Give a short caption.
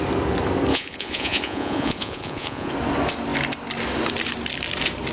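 A steel spoon clinking and scraping against a metal butter dish while butter is scooped out, with the butter's paper wrapper crinkling; many sharp clicks, with voices in the background.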